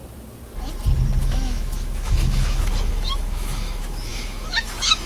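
Film soundtrack starting up about half a second in: a steady low rumble with faint short ape calls over it.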